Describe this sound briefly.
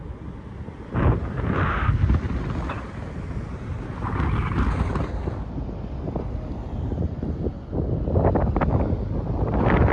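Wind buffeting the microphone of a camera on a moving vehicle.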